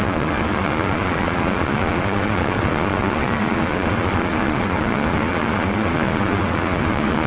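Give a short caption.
Twin-engine Diamond DA42's engines and propellers droning steadily in cruise, heard inside the cabin: a constant loud hum with a steady low tone and no change in pitch.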